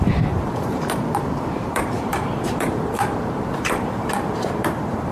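Table tennis rally: the ball clicking off paddles and the tabletop in a string of about ten sharp knocks, roughly two a second at uneven spacing.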